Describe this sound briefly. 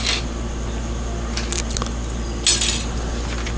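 Metal drafting triangle and small tools being handled on a steel workbench: a few short scrapes and clinks.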